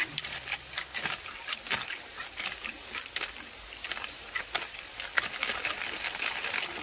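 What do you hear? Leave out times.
Metal ladle stirring shell-on freshwater snails in coconut milk in a metal wok: irregular clicking and clattering of shells against the pan and ladle.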